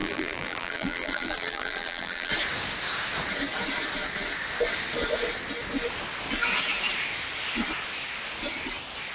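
Horizontal metal-cutting band saw blade cutting through steel tubing at a 45-degree miter, a steady hiss with a few short ticks, the sharpest about four and a half seconds in. The sound eases a little toward the end.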